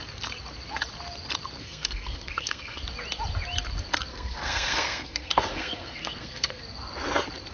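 Close-miked eating: wet chewing with many small mouth clicks, and two longer slurps, one about four and a half seconds in and one near the end.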